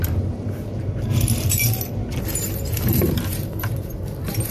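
Small metal hardware clinking and jingling in several short spells as screws and washers are handled and set on a swivel caster's steel plate with a screwdriver, with a dull knock about three seconds in.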